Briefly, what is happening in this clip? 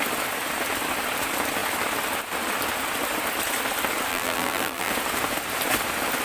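Steady rain falling on dense forest foliage and the ground, an even hiss of drops throughout.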